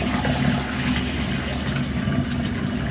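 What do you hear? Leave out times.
Cooled mugwort tea poured from a saucepan through a mesh strainer and funnel into a glass demijohn, trickling steadily.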